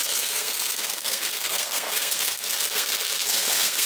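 Tissue paper rustling and crinkling without a break as it is pulled open and unfolded from around the box's contents.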